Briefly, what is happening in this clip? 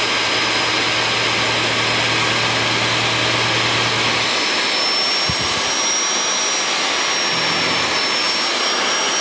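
Magnetic-base drill running steadily with a high whine as it drills a bolt hole through a cast-iron tractor flywheel.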